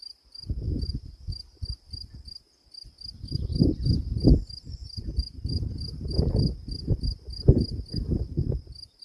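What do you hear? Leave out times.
Footsteps of a walker on a dirt track.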